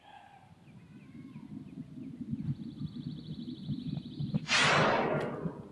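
A short burst of aerosol spray hiss, spray-on sunscreen, about four and a half seconds in: the loudest sound, starting suddenly and fading over about a second. Before it, a low rustling rumble builds up.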